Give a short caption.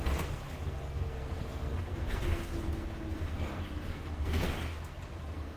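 Cabin sound of an Irisbus Citelis 12 city bus with an Iveco Cursor 8 straight-six diesel and Voith automatic gearbox.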